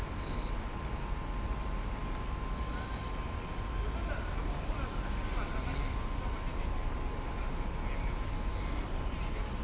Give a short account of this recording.
Walking in the museum's top floor, Sleeping man snoring, Then go into the coffee shop cracking into the interior, Binaural recording, Zoom H6+ Soundman OKM II (Power Station of Art 20131202-4)